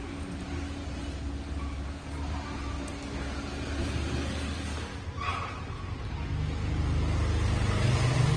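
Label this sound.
rumble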